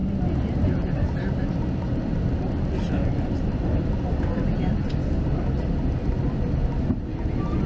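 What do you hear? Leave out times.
Steady low rumble of a West Coast Express commuter train heard from inside a passenger coach as it runs along.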